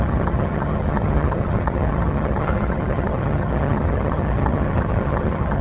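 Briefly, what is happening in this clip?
Semi-truck tractor's diesel engine running as it backs under a trailer to couple.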